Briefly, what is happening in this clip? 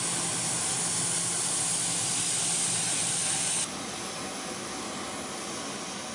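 Turbofan jet engines of an EC-37B Compass Call (a Gulfstream G550 airframe) running at taxi power.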